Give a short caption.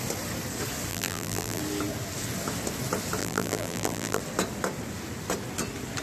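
Steel ladle stirring chicken karahi in an iron karahi wok, scraping and clinking against the pan, over steady background noise.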